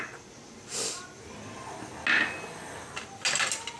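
Steel kadhai and utensils clinking: a few light clicks, one sharp ringing metal clink a little after two seconds, and a short rattle of clinks near the end.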